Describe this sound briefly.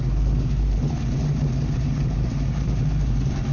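Chevrolet C10 pickup's 454 big-block V8 idling steadily, with a deep, even hum.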